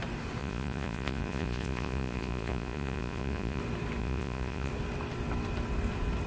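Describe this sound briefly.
Steady rain falling through the night, with scattered small drip ticks and a faint steady hum of tones beneath it.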